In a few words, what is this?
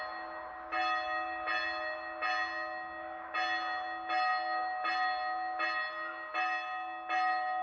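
church bell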